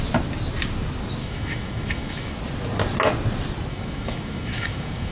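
Light, scattered clicks and taps of metal tweezers handling small paper butterflies on a card. A sharper tap comes about two-thirds of the way in, as the tweezers are laid down on the wooden tabletop.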